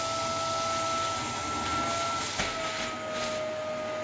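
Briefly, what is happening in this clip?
Household vacuum cleaner running with a steady motor whine.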